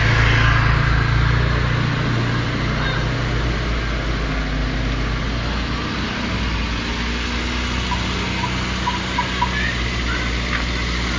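A motor vehicle engine running steadily at low revs, with a few light ticks about nine seconds in.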